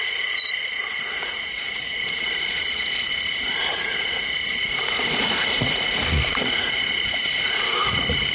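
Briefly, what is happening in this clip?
Crickets and other night insects chirring in a steady high-pitched drone.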